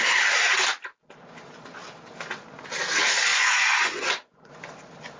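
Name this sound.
knife cutting paper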